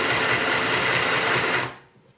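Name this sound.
sewing machine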